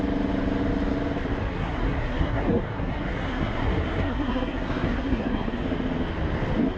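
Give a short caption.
KTM 125 EXC two-stroke single-cylinder engine under way.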